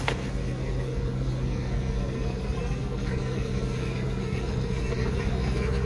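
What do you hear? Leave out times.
Diesel engine of heavy earthmoving machinery running under load.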